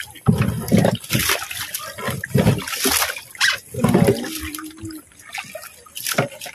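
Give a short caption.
Sea water splashing and dripping in irregular bursts as a gill net heavy with small fish is hauled out of the water over the side of a boat, with dull thuds from the wet net and the hull.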